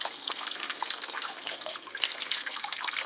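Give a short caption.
Water trickling and splashing steadily into a garden fish pond, dense with small droplet splashes.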